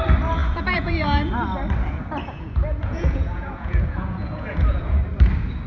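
Basketball bouncing on an indoor court floor in a sports hall, with irregular low thumps and one sharper hit near the end, under voices of players and spectators.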